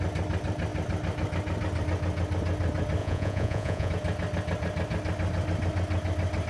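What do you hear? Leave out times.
A fishing boat's engine running steadily at a constant speed with a fast, even pulse and a strong low hum.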